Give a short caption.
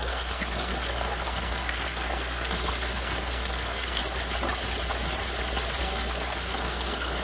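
Steady rush and gurgle of pond water, from the airlift circulator's outflow bubbling at the floating garden pad and a small rock waterfall, over a low steady hum.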